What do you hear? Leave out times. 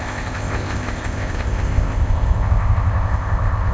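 Medium-duty fire rescue truck's engine idling steadily.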